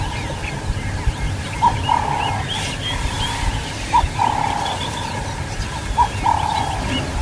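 Birds calling in the bush: a repeated mid-pitched call, a short note followed by a longer one, recurring every second or two from about one and a half seconds in, over many faint high chirps.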